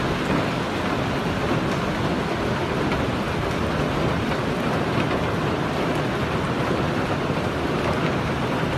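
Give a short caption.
Steady rain falling on the leaves of palms and garden trees: an even hiss of many drops that holds level throughout.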